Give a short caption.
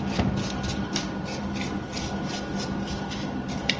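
Handling noise from a Bosch GBH 2-26 rotary hammer's plastic housing, cord and switch assembly being moved about and set down on a wooden workbench. It is a run of irregular light clicks and rubbing, with a few sharper clicks, over a steady low hum.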